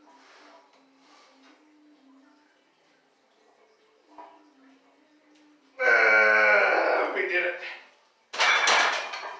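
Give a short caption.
A weightlifter pushing through a heavy barbell bench-press set: faint breaths over the first reps.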